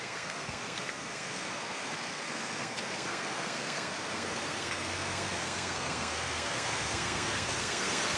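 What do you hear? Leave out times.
Steady heavy rain and wind of a tropical storm, a dense even hiss.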